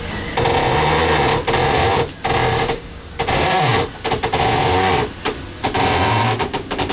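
Hand chain hoist rattling in repeated pulls, about a second of clatter per pull with short gaps between, as it lifts a boat engine.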